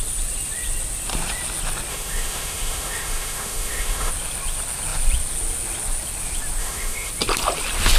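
Open swamp ambience: a steady high-pitched drone and faint short chirps. A low handling thump comes right at the start, and a loud rustling whoosh comes near the end as the baitcasting rod is swung up to cast again.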